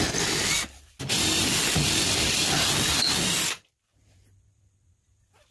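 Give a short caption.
Cordless drill boring through the aluminum skin of a jon boat's transom, running in two bursts.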